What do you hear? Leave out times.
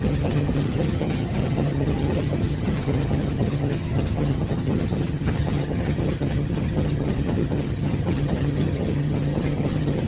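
A long freight train of open wagons rolling past at speed: a steady, loud rumble and clatter of steel wheels on the rails.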